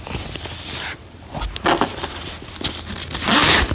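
Backpack zipper being pulled, a short rasp about three and a half seconds in, after a sharp click just before the two-second mark.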